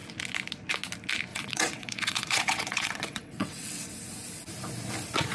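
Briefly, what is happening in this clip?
Cardboard food box being cut and torn open with a kitchen knife, its packaging crinkling and crackling in a quick irregular run of sharp snaps.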